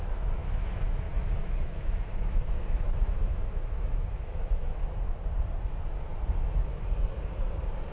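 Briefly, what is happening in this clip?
Jet aircraft engines running.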